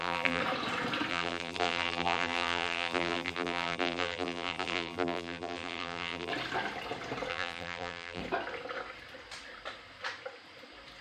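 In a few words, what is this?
pouring water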